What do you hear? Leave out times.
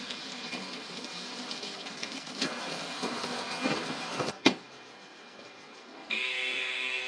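Tap water running from a spray aerator into a stainless steel sink while hands rinse and rub salted duck egg yolks under the stream.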